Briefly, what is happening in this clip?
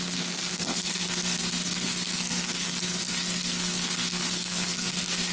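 Food frying in a pan, a steady sizzle over a low hum.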